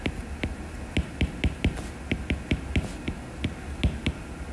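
Stylus tip tapping and clicking on a tablet's glass screen during handwriting: a quick, uneven run of sharp taps, about three a second.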